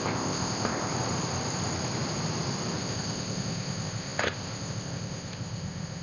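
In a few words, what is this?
insects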